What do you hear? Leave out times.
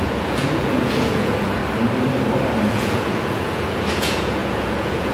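A steady, loud rushing rumble of noise, of the kind made by a passing train or heavy traffic, that swells in just before and holds at an even level, with a few brief hissing ticks in it.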